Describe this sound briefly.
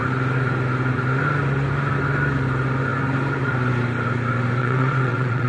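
1998 Kawasaki SXi Pro stand-up jet ski's two-stroke engine running under way, with water rushing past the hull.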